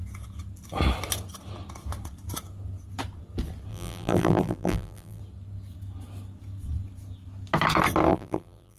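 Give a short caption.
Intermittent clicks, scrapes and rustles of hand tools and parts being handled during a car oil and filter change, with a few louder knocks.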